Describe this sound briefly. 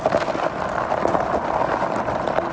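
Fat tyres of a monster scooter rolling fast over a gravel track: a steady, dense rattle of grit with many small clicks.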